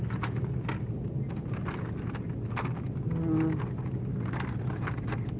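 Plastic blister-pack toy cards clicking and rattling as they are flipped through on metal display pegs, a sharp click every second or so, over a steady low background hum.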